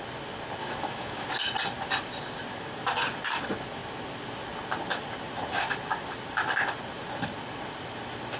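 Plastic Lego bricks clicking as they are handled and pressed together: short sharp clicks in small clusters of two or three, several times over a few seconds.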